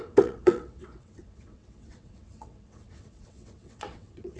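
A quick run of sharp taps and knocks on an upturned plastic blender jar as thick hummus is shaken out into a glass bowl, then a quiet stretch with a few more knocks near the end.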